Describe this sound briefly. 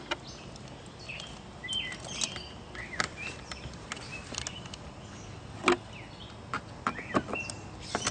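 Scattered small clicks and taps of hands handling a plug, wires and a screwdriver on a metal console, with birds chirping repeatedly in the background.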